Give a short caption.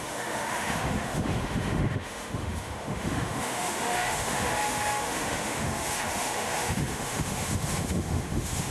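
Eurocopter AS365 Dauphin helicopter with a fenestron tail rotor in flight: steady rotor and turbine noise with a thin whine running through it.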